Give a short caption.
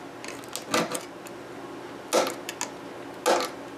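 Irregular short scrapes, taps and clicks of hand work on small pieces of wood veneer banding, a pointed knife blade scraping and lifting the thin strips against the old wood surface.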